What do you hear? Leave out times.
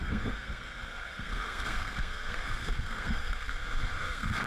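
Rushing water and a rider's body sliding and bumping down an enclosed water-slide tube, loud and continuous.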